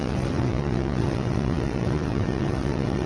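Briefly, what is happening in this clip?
Steady machine-shop noise: an even rushing sound, heaviest in the low range, from machinery running on a factory floor, with no distinct knocks, tones or changes.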